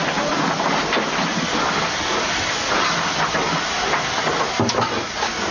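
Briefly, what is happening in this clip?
LNER Gresley A4 Pacific steam locomotive hissing steam steadily, with irregular knocks and puffs beneath the hiss, as the engine is readied to move off.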